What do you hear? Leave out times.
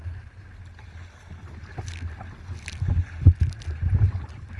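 Wind buffeting the microphone of a deck-mounted camera on a kayak, a low rumble that swells and drops with the gusts. Over it come irregular sharp splashes as the paddle and the chop strike the water and the hull.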